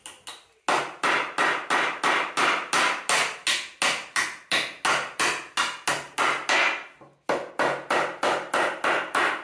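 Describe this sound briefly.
Hammer driving nails into pallet timber.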